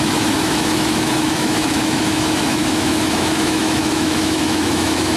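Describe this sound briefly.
A Plasser & Theurer PBR-400U-RS ballast regulator running steadily, its engine and machinery holding a constant hum over an even mechanical drone.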